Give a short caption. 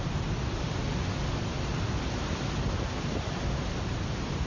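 Typhoon wind and heavy driving rain making a steady, rushing roar.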